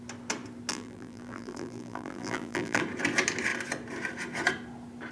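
Small nuts being threaded by hand onto the studs of a metal bracket, giving scattered light metallic clicks and ticks, over a steady faint hum.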